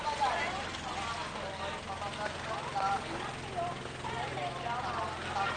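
A boat engine running with a steady low hum, under people's voices talking and calling.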